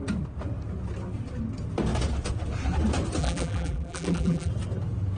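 Pigeons cooing, with a sharp knock about two seconds in followed by a run of clicks and rustling.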